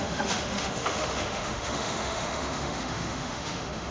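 Steady city street noise: a loud, even traffic rumble with a few faint clicks about half a second in.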